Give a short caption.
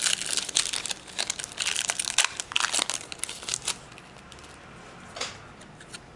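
Foil wrapper of a Pokémon trading card booster pack crinkling as it is opened and the cards are pulled out.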